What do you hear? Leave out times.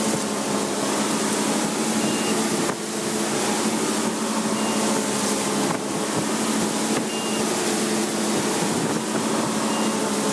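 Ski boat's inboard engine running steadily at towing speed, with a rush of wind and water spray over it.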